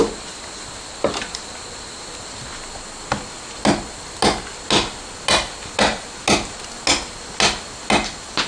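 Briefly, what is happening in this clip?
Large knife chopping on a wooden log: a few scattered sharp knocks.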